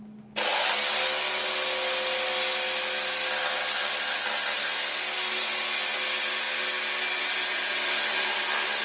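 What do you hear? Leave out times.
Bosch PST 650 jigsaw running at speed and cutting through a laminate board, a loud steady buzz with a hum of steady tones.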